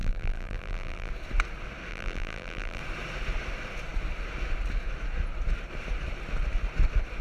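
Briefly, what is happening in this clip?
Mountain bike descending a rough dirt track: wind buffeting the camera microphone as a steady low rumble, with tyres running over loose dirt and frequent short knocks and rattles as the bike hits bumps.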